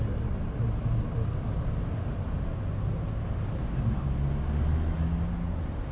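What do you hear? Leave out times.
Road traffic: vehicle engines running and passing.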